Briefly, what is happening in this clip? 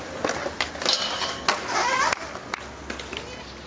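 Skateboard wheels rolling on concrete, with repeated sharp clacks of tail pops and landings and the scrape of trucks grinding metal in 50-50 grinds.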